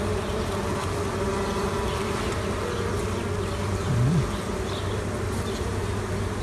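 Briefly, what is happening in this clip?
A colony of honey bees buzzing steadily at an opened hive, a continuous hum.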